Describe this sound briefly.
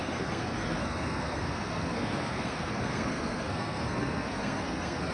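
Waterfall pouring over rock into a plunge pool: a steady, even rush of falling water.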